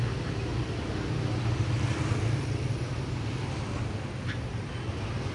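Steady low hum of a vehicle engine running nearby, over street traffic noise.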